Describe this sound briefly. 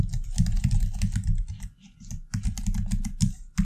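Typing on a computer keyboard.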